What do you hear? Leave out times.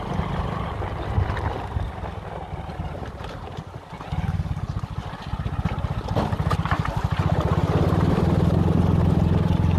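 Motorbike riding along.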